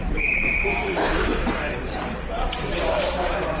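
Ice rink ambience with faint, distant voices of players and onlookers, and a short high whistle about half a second in, most likely the referee signalling the start of the shootout attempt.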